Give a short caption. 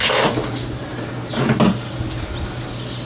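Irregular knocks, cracks and scrapes as a long steel pry bar works loose old wooden roof boards overhead: about ten separate strikes.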